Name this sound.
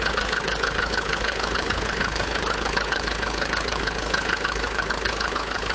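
diesel engine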